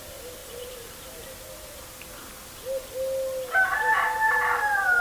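A rooster crowing once, starting about two-thirds of the way in, the end of the crow sliding down in pitch. Softer, repeated low bird calls go on underneath.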